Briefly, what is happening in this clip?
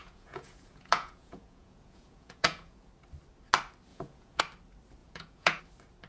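Silicone bubbles of a Go Pop Colorio push-pop fidget game being pressed in turn.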